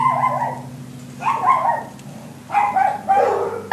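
Four short, high-pitched whimpering cries with brief pauses between them.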